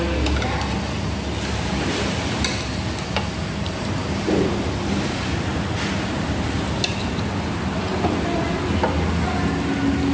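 Steady rushing background noise with a low hum, with a few light clinks of a ladle against a plate scattered through it.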